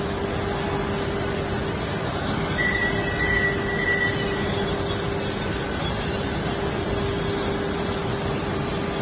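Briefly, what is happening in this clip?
Injection moulding machine running with its mould clamped shut.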